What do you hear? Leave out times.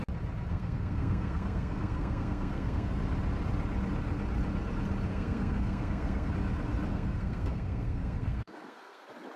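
Old bus's engine running, a loud deep rumble inside the cabin.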